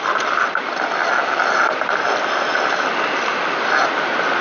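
Hand-cranked anchor winch on a boat's bow being worked to let the anchor down: a steady mechanical running sound with a few sharp clicks.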